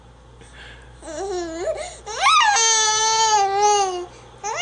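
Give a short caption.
Baby squealing and cooing happily: a short wavering call.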